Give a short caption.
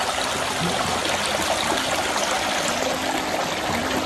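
Small river running: a steady rush of flowing water.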